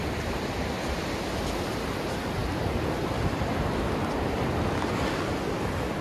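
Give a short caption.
Low ocean surf breaking and foamy swash washing up the sand right around the microphone.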